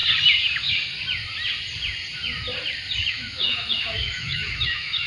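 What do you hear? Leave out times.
Outdoor chorus of birds chirping rapidly and continuously, over a steady high hiss.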